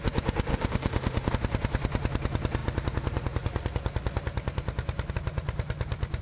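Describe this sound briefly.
Lanz Bulldog tractor's single-cylinder hot-bulb two-stroke engine chugging with a rapid, even knock while it pulls a plough under load.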